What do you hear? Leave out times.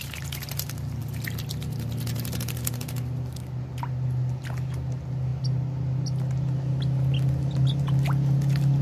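Young European starling bathing in a shallow plastic tub of water.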